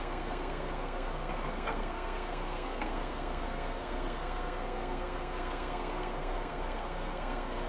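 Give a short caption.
Steady machine hum, with a few faint metallic clicks as a heavy threaded cylinder eye is spun by hand into a freshly single-point-threaded internal bore.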